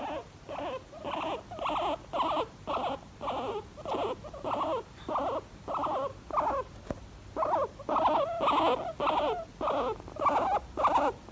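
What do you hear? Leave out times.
Guinea pigs wheeking.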